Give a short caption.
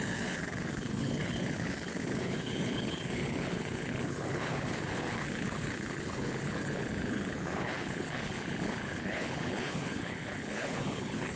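Many Yamaha RX-King single-cylinder two-stroke motorcycles running and being revved together at close range, a dense, continuous, loud engine noise.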